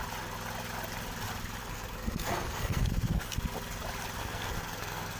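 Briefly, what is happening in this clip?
A small engine running steadily at idle, with a few splashes and knocks as a long-handled scoop net is dipped into the sea.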